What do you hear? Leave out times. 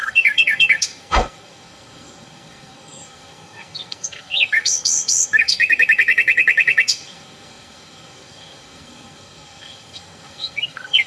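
Common nightingale singing.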